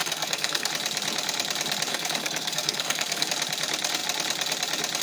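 Juki Rotalix rotary-hook sewing machine stitching fabric, running steadily with a rapid, even needle rhythm, quite smoothly.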